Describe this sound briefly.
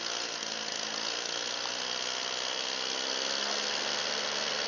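The engine of a large scale Aviatik Berg biplane model idles as it taxis, its pitch rising and falling a little.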